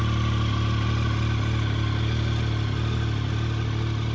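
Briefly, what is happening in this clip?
Triumph Tiger 1050 Sport's 1050 cc inline three-cylinder engine idling steadily, heard close to the exhaust, with no revving.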